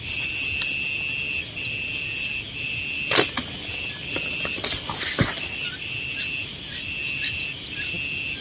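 Insects trilling in regular pulses, a little more than one a second. About three seconds in comes one loud, sharp snap: a homemade hunting slingshot loosing a stone at a roosting bird. A few faint clicks follow.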